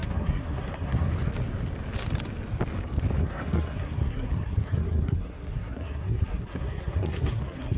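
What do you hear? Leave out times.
Mountain bike rolling down a dirt singletrack: a gusting rumble of wind on the microphone, with the bike clicking and rattling over bumps in the trail.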